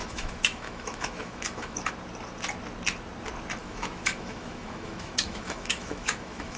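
Close-miked chewing and lip-smacking: an irregular run of short, wet mouth clicks, a few a second, while a mouthful of beef rice bowl is eaten.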